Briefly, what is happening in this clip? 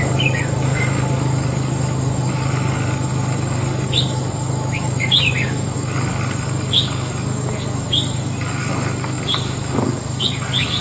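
Red-whiskered bulbuls calling: short, quick chirps that dip in pitch, coming singly and in quick clusters throughout.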